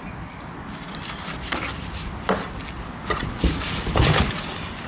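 A cat moving about in a box, making irregular scratches and knocks against it, about half a dozen, the loudest a cluster about three and a half seconds in.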